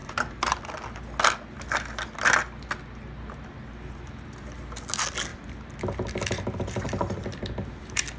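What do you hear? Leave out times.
Plastic Mini Brands capsule ball being handled and opened, its sealed compartment covers peeled back: scattered crackles and clicks of thin plastic and foil.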